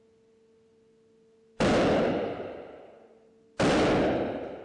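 Two loud shots about two seconds apart from a cartridge-fired captive-bolt stunning gun used on cattle in a steel stun box. Each shot rings on in the hard-walled room for over a second.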